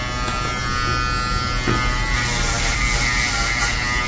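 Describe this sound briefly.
Electric shaver buzzing steadily as it is run over a shaved scalp, taking the head down to the skin.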